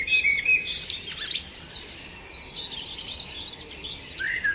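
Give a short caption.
Birdsong from several birds.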